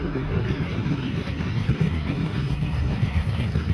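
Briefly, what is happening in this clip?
Freight train wagons rolling past at close range: a steady rumble with the clickety-clack of wheels over rail joints, and a thin high wheel squeal now and then.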